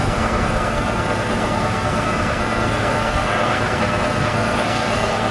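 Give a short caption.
Orion VII city bus idling steadily while standing still.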